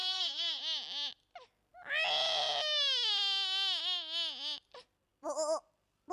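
A woman's voice imitating a small child crying: a wavering wail, a second longer wail about two seconds in, then three short sobbing cries near the end.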